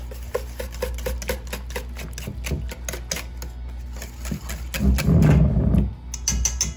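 Wire whisk beating thick chocolate batter in a stainless steel bowl: irregular clinks and ticks of the wires against the metal, speeding up to about ten quick ticks a second near the end. A louder low noise lasts about a second, around four and a half seconds in.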